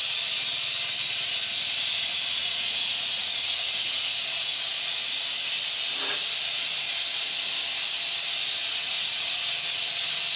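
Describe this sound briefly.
Sugarcane bud cutting machine (Quantum Innovations RYA 20) running: a steady, high, even whir from its motor and drive.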